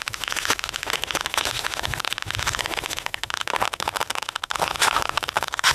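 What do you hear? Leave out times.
Kitchen knife chopping onion, tomato and green chillies against a plate.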